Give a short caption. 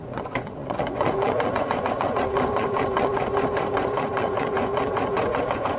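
Bernette Deco 500 embroidery machine (Brother-made) stitching out a design, its needle running in a fast, even rhythm of about 350 stitches a minute.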